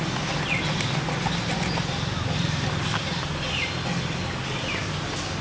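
A few sharp taps of a hand-held rock and raw green mangoes against a stone grinding slab, over steady outdoor ambience with a low hum. Short falling bird chirps come every second or so.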